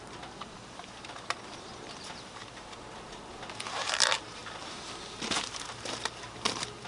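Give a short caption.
Hunting gear and clothing being handled.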